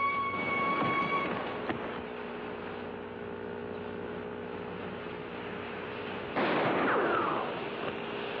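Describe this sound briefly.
A steady engine drone at one unchanging pitch.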